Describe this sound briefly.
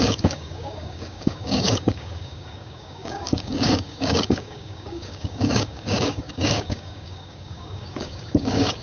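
Round file scraping across the cutter teeth of a chainsaw chain in short, irregular strokes as the chain is hand-sharpened, with sharp metallic clicks between strokes.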